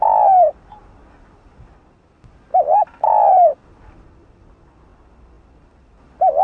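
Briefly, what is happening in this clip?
Spotted dove cooing.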